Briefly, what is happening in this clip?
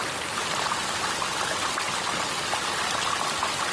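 Small waterfall on a fast-flowing stream: water rushing and splashing steadily, dotted with many small sharp drips and splashes.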